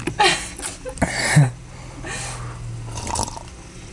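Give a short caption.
Close-up handling noise on a phone microphone: a few rubbing and scraping sounds and light taps against the camera.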